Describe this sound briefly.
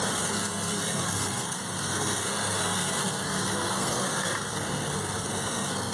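Steady rushing hum of a kitchen as dosa batter is poured onto a hot cast-iron tawa and spread in circles with a steel ladle; no distinct sizzle, scrape or knock stands out.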